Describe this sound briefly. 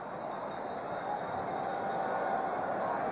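Football stadium crowd cheering, growing a little louder: the home crowd reacting to a fourth-down pass breakup at the goal line.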